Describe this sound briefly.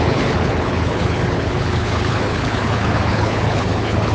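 Low, steady engine drone of passing ships carrying across the water, over a steady wash of wind and waves.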